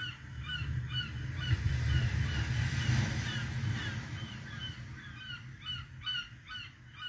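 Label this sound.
bird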